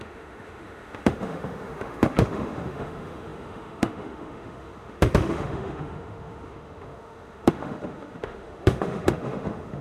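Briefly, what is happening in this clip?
Aerial firework shells bursting in a display.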